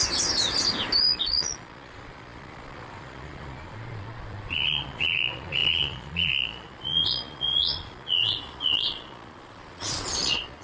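Garden birds singing: a quick run of high descending chirps near the start, then a string of short, evenly spaced chirps and a few rising notes, with another quick burst near the end. A faint low hum runs underneath.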